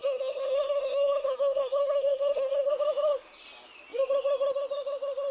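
A priest's long, warbling high-pitched call to summon the turtles of the temple pond. It is held steadily, breaks off for under a second a little past halfway, then starts again. Birds chirp faintly in the background.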